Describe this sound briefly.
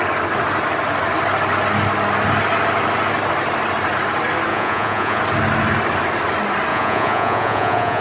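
Monster truck's engine running steadily as the truck drives.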